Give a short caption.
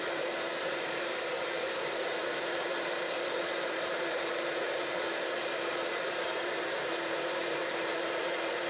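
Handheld hair dryer running steadily, blowing air over damp hair.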